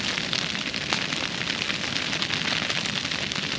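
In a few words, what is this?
grass fire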